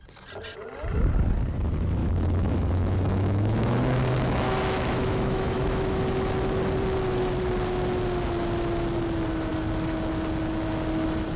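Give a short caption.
Parkzone Corsair RC plane's electric motor and propeller, heard from a camera on the plane: after a few light clicks.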